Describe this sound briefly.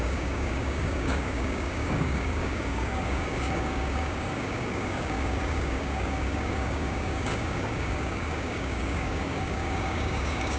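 Steady low rumble of a commercial kitchen's exhaust ventilation and cooking equipment, with a few sharp clinks and knocks of cookware being handled.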